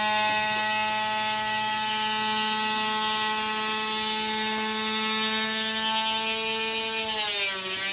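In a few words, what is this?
washing machine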